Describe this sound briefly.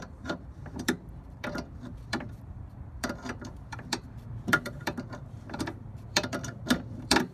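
Steel wrench clicking on a leveling foot's lock nut as it is tightened in short strokes: irregular sharp metallic clicks, some in quick little runs.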